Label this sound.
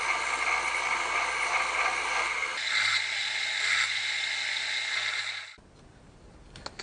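belt sander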